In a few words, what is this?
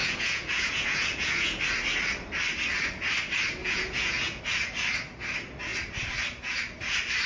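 magpie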